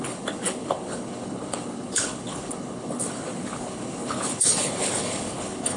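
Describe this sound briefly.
Eating barbecue ribs: chewing with scattered wet mouth clicks and smacks.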